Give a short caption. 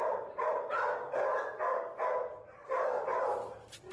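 Dog barking repeatedly in quick runs of short barks with pauses between, over a steady low hum.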